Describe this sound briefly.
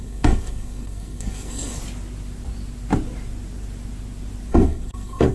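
Irregular knocks and taps of a boxed phone and a plastic utility knife being handled and set down on a hard tabletop, about a dozen in all.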